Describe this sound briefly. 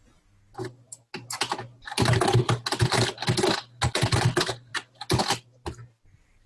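Typing on a computer keyboard: a few scattered keystrokes.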